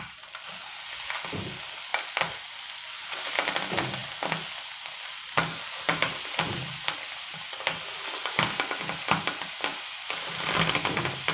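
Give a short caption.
Pieces of dried salted fish laid one by one into a hot pan, sizzling. The sizzle starts faint and builds, growing louder as more pieces go in, with many small sharp clicks through it.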